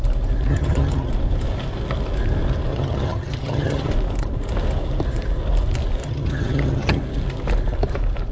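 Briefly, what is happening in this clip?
Mountain bike ridden along a dirt trail: wind buffets the camera microphone with a heavy rumble, while the tyres and the rattling bike make frequent clicks and knocks over the bumps.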